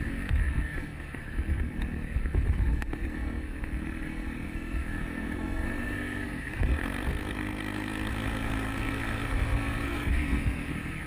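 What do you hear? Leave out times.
Knocks and a low wind rumble from handling the camera.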